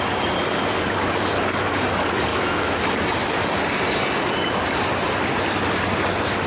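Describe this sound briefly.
Freight cars of a slow-moving mixed freight train rolling steadily past, a continuous even rolling noise of wheels on rail with no distinct clicks or knocks.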